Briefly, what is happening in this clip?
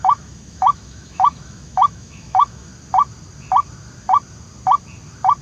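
White-breasted waterhen calling.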